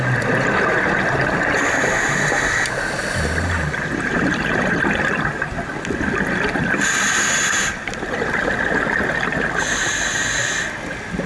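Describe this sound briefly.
Scuba diver breathing through a regulator underwater.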